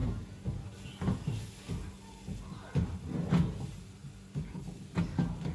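Plastic slotted spatula scraping and knocking against a nonstick frying pan as a thick batter is stirred: irregular knocks, the loudest about three and a half seconds in.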